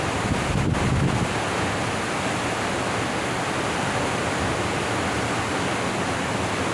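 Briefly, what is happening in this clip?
Waterfall pouring into a pool: a steady, even rush of falling water.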